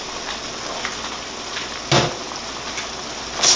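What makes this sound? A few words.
frying pan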